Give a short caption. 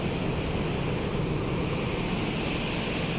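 Steady mechanical rumble with a hissing edge from a passenger ferry's engines and smoking funnel exhaust, heard on the open deck.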